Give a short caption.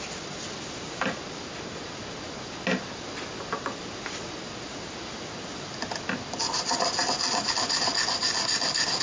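A block of polishing charcoal rubbed in quick back-and-forth strokes over cured black urushi lacquer on the wooden scabbard, wet-polishing the layer flat before the next coat.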